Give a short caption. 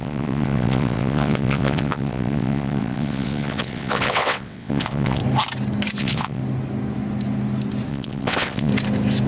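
Groceries being handled in a plastic shopping basket: clicks, knocks and crinkles of plastic food trays and packaging, over a steady low hum.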